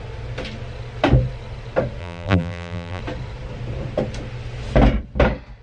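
Knocks and thumps of a coil of heavy battery cable being handled and set down on a plywood bench top, the two loudest thumps about five seconds in, over a steady low hum.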